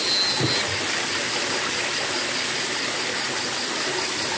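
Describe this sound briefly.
Steady trickle of water running over rock.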